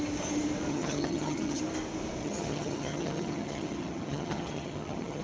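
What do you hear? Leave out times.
London Underground Piccadilly line train (1973 Stock) running in over curved track into the platform, with short high wheel squeals and clicks over a steady rumble.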